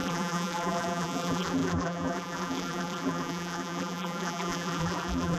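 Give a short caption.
Steady running noise of a machine, with a faint constant hum under a loud even hiss and a few soft handling thumps.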